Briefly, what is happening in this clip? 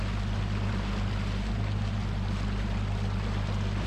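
Bass boat under way at speed: the steady drone of its outboard motor with the rush of wind and water against the hull.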